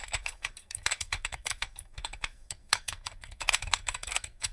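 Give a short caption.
Fast typing on a keyboard with vintage Futaba linear switches: a dense, irregular run of keystroke clicks. These switches squeak as they are pressed.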